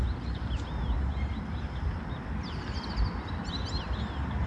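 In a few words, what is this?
birds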